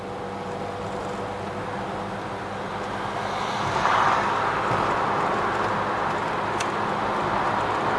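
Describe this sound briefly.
Car driving on a motorway, heard from inside the cabin: a steady low engine hum under continuous tyre and road noise.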